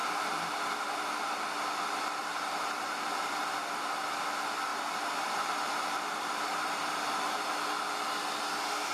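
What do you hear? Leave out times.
Philco PLQ1400 1400-watt blender motor running steadily with a hum.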